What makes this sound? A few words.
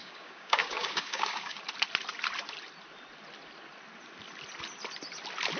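splashing water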